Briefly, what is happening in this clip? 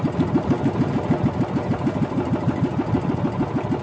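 Small boat engine of a motorized outrigger boat running steadily under way, a rapid, even putter.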